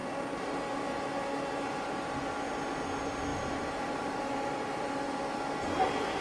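Steady machine hum of a Mazak CNC lathe standing by, a constant drone with several faint steady tones in it.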